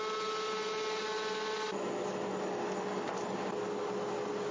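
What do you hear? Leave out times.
CNC router spindle running with a steady whine while its small end mill cuts through a maple board on a cutout pass.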